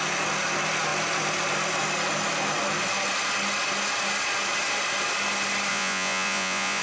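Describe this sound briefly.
Electric blender running at steady speed, chopping tomatoes into orange juice: a loud, even motor whir over the churning contents.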